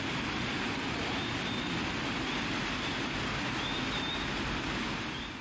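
Heavy rain pouring down on a station platform and its canopy roof, a steady dense hiss that fades out at the very end.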